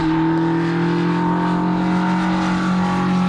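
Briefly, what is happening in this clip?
Ford Fiesta XR2 Mk2's engine accelerating hard. Its pitch climbs.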